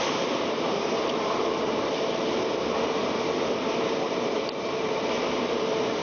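Steady mechanical background noise with a faint constant hum running through it, and a small click about four and a half seconds in.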